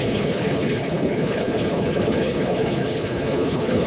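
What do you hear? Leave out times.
Mount Washington Cog Railway train, a coal-fired steam locomotive pushing its passenger coach up the cog rack, running steadily, heard from aboard as an even, dense rumble and rattle.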